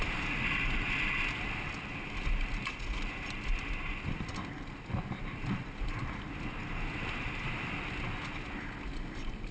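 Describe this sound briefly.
Downhill mountain bike descending a dry dirt trail: wind rushing over the helmet-mounted microphone, tyres rolling over dirt and the bike rattling over bumps, with scattered sharp knocks.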